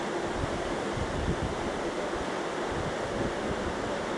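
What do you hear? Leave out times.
Tall waterfall pouring onto rocks close by: a loud, steady rush of falling water, with uneven low buffeting on the microphone from spray and wind.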